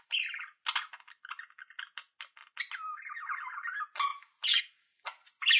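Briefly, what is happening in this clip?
Budgerigar chattering: a rapid, busy warble of high chirps, short squawks and sharp clicks, broken by a few brief pauses.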